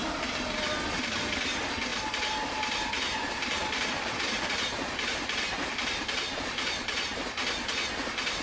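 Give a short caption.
Express passenger train's coaches rushing past at speed, their wheels clattering over rail joints in a rapid, even clickety-clack.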